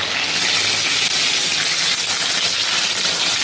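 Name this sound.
frying pan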